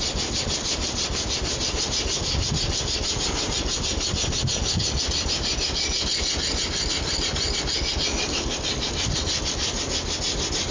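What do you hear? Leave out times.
Steel knife blade stroked rapidly back and forth on a wet Aizu Japanese natural whetstone, a middle-grit nakatoishi with only a thin slurry on it: a steady, fast, hissing scrape. The sharpening raises a burr on the edge.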